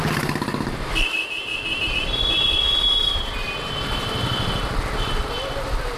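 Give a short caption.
Motorcycle engine running steadily while riding through street traffic.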